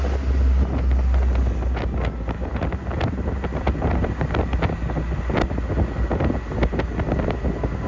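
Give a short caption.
Heavy wind buffeting the microphone on the roof of a moving Isuzu Elf minibus, over the rumble of the minibus and its tyres on the road.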